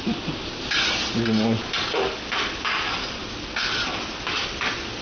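Julienned carrots sizzling in hot oil in a large metal kazan for plov, stirred with a long-handled skimmer that scrapes against the pot about eight times at irregular intervals. This is the frying of the plov base (zirvak).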